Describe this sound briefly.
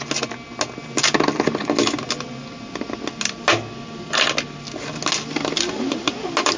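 Small metal parts and hand tools being handled, giving irregular clinks, clicks and taps.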